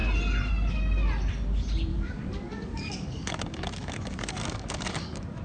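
Chirping calls in the first second and a half, then a dense stretch of crackly rustling about three and a half seconds in, from the shoes and the paper packing in the box being handled.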